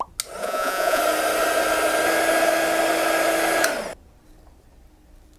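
Small handheld craft heat gun switched on about half a second in. Its fan motor spins up with a rising whine, blows strongly for about three and a half seconds, then is switched off and winds down. A few light clicks come just before it starts.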